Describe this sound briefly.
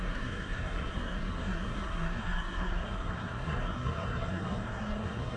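Heavy wind noise on the microphone of a Yamaha MT-09 at track speed, with the bike's three-cylinder engine running underneath, its note rising faintly now and then.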